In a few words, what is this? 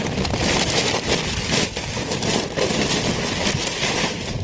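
paper bag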